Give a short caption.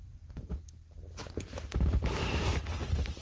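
Handling noise of a phone held by someone shifting about on leather car seats: irregular rustling, scraping and soft thumps with scattered clicks.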